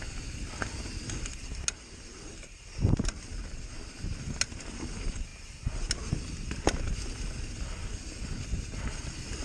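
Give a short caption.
Bird Aeris mountain bike riding fast down a dirt trail: tyre rumble and chain and frame rattle, with sharp knocks over bumps.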